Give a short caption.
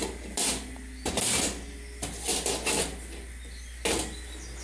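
Scattered sharp metal clinks and knocks on a gas stove's stainless-steel top while it is wiped down with a cloth and its wire pan grates are set back over the burners.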